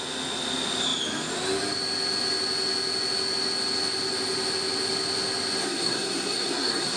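Sharnoa HPM 30 vertical machining center's spindle running with a steady high-pitched whine, which about half a second in dips briefly and then climbs to a higher steady pitch as the spindle speeds up from 5,000 to 6,000 rpm. The machine is still cold from sitting, which the owner says makes it a little louder than once it has run a few minutes.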